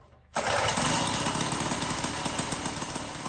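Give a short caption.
Snowblower-derived two-stroke engine on a homemade minibike, running with a rapid, rattly buzz.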